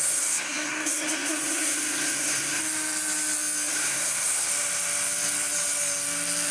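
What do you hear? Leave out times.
Handheld rotary tool with a small abrasive cut-off disc running at speed, grinding a groove into a thin porcelain flower stem for a wire armature. A steady motor whine with a gritty high hiss from the disc cutting the porcelain.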